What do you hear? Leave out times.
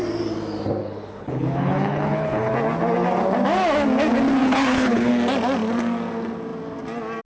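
Supercar engines revving hard as cars accelerate away one after another, among them a Lamborghini Huracán Performante and a sport motorcycle. The pitch climbs and drops again and again through the gears, in four loud stretches broken by abrupt cuts.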